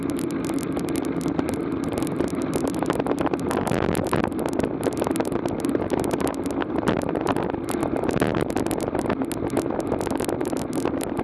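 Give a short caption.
Steady wind and road noise of a vehicle riding along a road at about 20 to 30 km/h, picked up by a mounted action camera.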